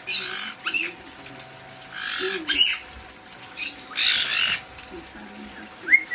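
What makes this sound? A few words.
parrot bathing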